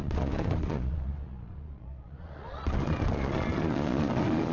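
Aerial fireworks: a quick run of sharp bangs from shells bursting in the first second, then after about three seconds a dense barrage of bangs and crackling, with a few rising whistles as more shells go up.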